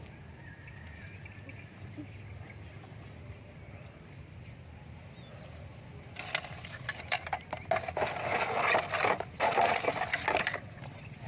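Empty plastic drink bottles clattering and crinkling against each other and a plastic basin as they are handled and shifted around. A dense run of clicks and knocks starts about halfway through and lasts about four seconds, with a few more near the end.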